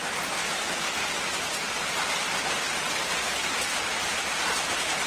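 Steady, even hiss of background noise, like rain, with no distinct knocks or clinks.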